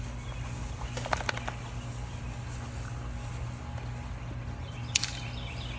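Outdoor backyard ambience: a steady low hum under it, birds chirping in short high notes, and a few light clicks or taps, a small cluster early and one sharper tap about five seconds in.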